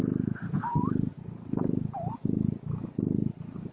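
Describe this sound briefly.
Mother cat purring steadily while nursing her litter.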